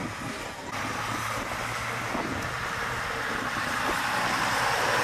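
Diesel engine of a green John Deere tractor running steadily as it drives past.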